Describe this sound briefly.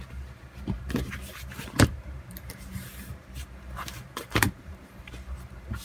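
Leather and fabric pieces being handled, pressed down and slid on a cutting mat: scattered light taps and knocks.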